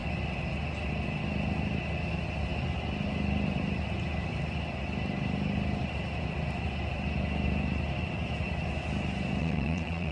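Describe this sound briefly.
Cat purring.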